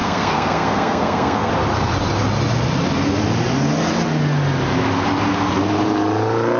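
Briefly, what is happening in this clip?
Several cars' engines revving and accelerating as they pull away one after another, the engine note repeatedly climbing and dropping back.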